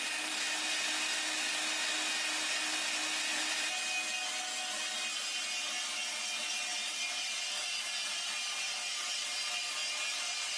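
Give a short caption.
Electric meat grinder's motor running steadily, with a steady whine, while grinding tofu.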